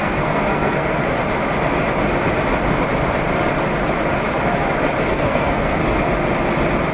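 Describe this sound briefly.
Semi truck cab noise at highway speed: a steady road and engine drone.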